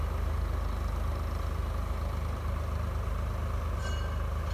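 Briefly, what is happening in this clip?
Diesel locomotive engine running with a steady low rumble that slowly grows quieter.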